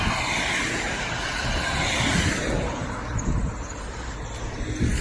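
A car passing close by on the road, its tyre and engine noise rising and fading about two seconds in, over low knocks and rumble from the phone being carried while running.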